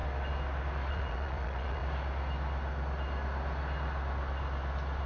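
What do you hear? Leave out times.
Diesel train locomotive running with a steady low rumble.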